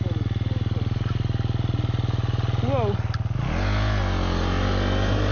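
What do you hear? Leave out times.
Enduro motorbike engine idling.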